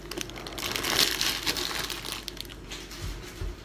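Plastic instant-ramen packet crinkling and crackling as it is handled and crumpled, loudest about a second in and then dying away, with a couple of soft bumps near the end.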